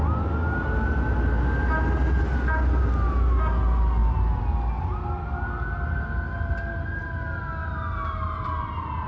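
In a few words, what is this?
siren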